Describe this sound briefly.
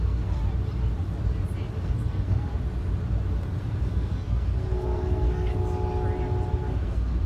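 Steady low rumble of a passenger train coach rolling at speed, heard from inside the car.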